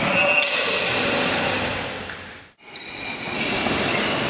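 Volleyball rally in a large indoor hall: a steady, loud hall din, with a sharp hit of the ball about half a second in and a fainter one past two seconds. The sound dips out briefly near three seconds.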